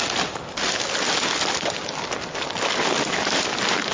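Dry, freshly cut blackberry canes crackling and rustling under feet and gloved hands, with irregular crackles and a few sharper snaps around three and four seconds in.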